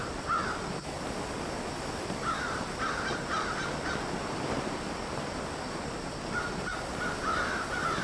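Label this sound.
bird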